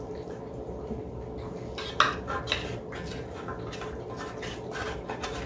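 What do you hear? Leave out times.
Metal spoon scraping and clinking against a tin of wet cat food and the cats' bowls.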